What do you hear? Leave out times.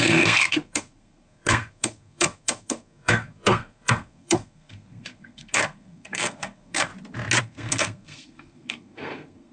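Small magnetic balls clicking sharply as they snap onto one another, often in quick runs of clicks. A few short rasping rushes come as rows of balls slide and roll against each other.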